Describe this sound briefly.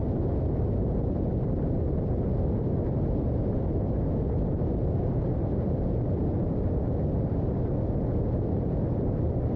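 Motorcycle cruising at highway speed: a loud, steady rush of wind and road noise with no changes in pitch or level.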